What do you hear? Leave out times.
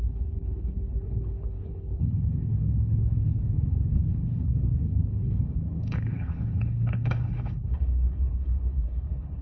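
Handling of skincare bottles and jars over a steady low room hum.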